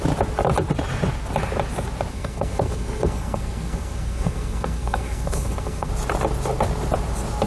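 Plastic fuse panel cover being worked into the lower dash trim by hand: irregular plastic clicks and taps, over a steady low hum.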